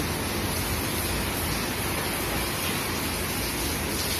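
Steady rain falling on wet paving: an even hiss with no breaks.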